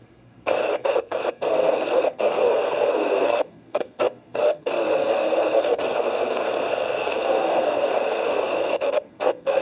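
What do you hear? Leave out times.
Static hiss from an amateur radio transceiver's speaker, cutting out abruptly many times and coming back.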